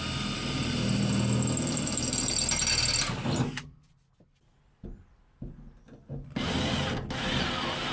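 Cordless drill with a bit fitted, drilling up into a wooden ceiling batten. It runs steadily and stops about three and a half seconds in, then after a few light knocks it starts again near the end, with a short pause.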